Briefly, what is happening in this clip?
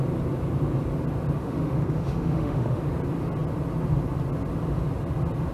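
A car running at low speed, heard from inside the cabin: a steady low engine hum with road noise.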